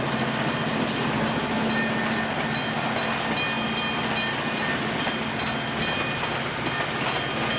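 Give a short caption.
McCloud River Railroad diesel freight train rolling past, its locomotive engine running under steady rail and wheel noise, with a regular clicking that grows stronger over the last two thirds.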